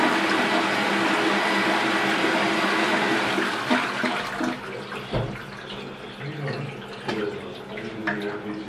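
Stainless steel toilet flushing: a loud rush of water that eases off about four seconds in. It leaves quieter gurgling and trickling as the bowl refills.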